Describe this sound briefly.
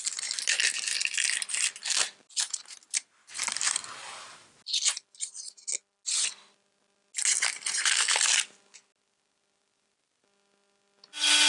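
Irregular scraping and rubbing strokes.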